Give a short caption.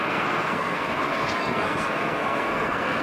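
Steady rushing noise of wind on the microphone.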